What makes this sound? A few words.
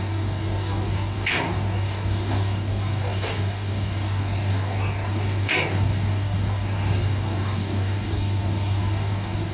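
conveyor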